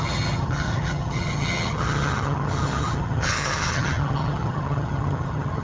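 A young man's heavy breathing and sniffing, with several short breaths and one louder breath a bit over halfway through, over a steady low background rumble.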